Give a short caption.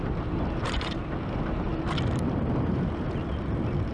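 A bicycle riding along a paved path: a steady rush of wind and tyre noise, with about eight sharp clicks and knocks at irregular intervals from the bike and its front carrier jolting over bumps.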